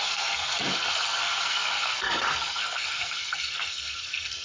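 Chopped tomatoes sizzling in hot oil with browned onions in a metal pot, with a metal spoon stirring and scraping against the pot a few times.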